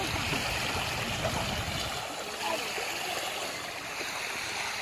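Small waves on a river lapping at a pebbly bank, a steady wash of water noise. Faint distant voices can be heard in the first couple of seconds.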